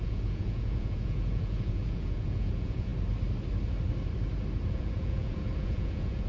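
Steady low rumble of a car driving at speed on a rain-soaked expressway, heard inside the cabin: road noise and tyres on wet pavement.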